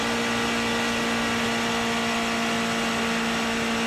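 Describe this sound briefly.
Porsche 919 Hybrid's turbocharged 2.0-litre V4 racing engine, heard from onboard.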